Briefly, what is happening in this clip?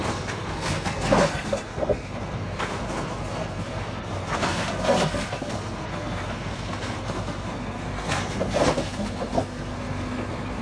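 Track-renewal work train's machinery running steadily.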